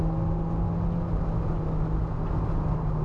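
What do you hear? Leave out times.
Mazda MX-5's four-cylinder engine heard from inside the cabin at track speed. Its pitch climbs.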